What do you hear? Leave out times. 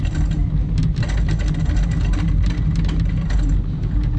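Shopping cart rolling across the store floor with a loud, steady rattle and rumble from its wheels and wire frame, picked up through the cart by a camera mounted on it. The noisy cart is bad enough that she replaces it.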